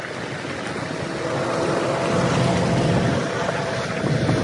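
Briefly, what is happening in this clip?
A vehicle driving on a rough unpaved road: steady engine and road noise, with wind buffeting the microphone.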